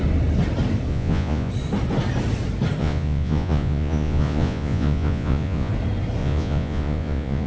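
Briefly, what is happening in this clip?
Class 66 diesel freight locomotives passing close by.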